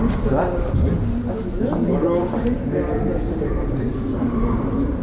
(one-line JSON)
{"title": "Ottignies-Louvain-la-Neuve, Belgique - Ottignies station", "date": "2016-03-05 08:05:00", "description": "The Ottignies station on a saturday morning. Scouts are going on hike to the sea. Bags are heavy and parents are saying good-bye.", "latitude": "50.67", "longitude": "4.57", "altitude": "69", "timezone": "Europe/Brussels"}